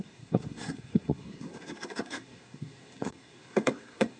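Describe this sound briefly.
Handsaw cutting into the corner of a pine frame.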